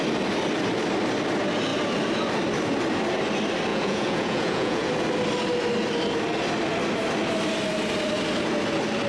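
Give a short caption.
A New York City Subway 7 train pulling into an underground station: loud, steady running noise of steel wheels on rail with clattering. A whine falls in pitch as the train slows.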